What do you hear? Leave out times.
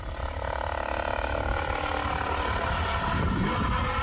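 Lince SE helicopter in forward flight.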